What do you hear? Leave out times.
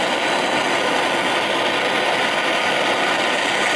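Handheld gas torch flame hissing steadily as it heats a brass fuel filler cap to burn out the old rubber gasket.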